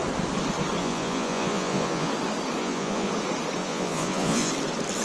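Fast river current rushing steadily past the bank, an even wash of moving water.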